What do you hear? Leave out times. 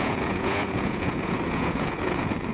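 Unlimited hydroplane's turbine engine running at racing speed, heard from inside the cockpit, mixed with rushing wind and water spray striking the canopy.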